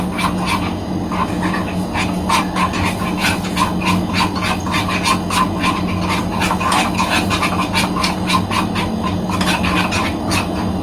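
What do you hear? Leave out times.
Continuous rapid scratching and rubbing, many small irregular strokes, over a steady low hum.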